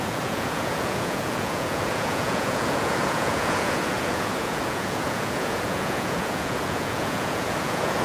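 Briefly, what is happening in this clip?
Ocean surf washing onto the beach.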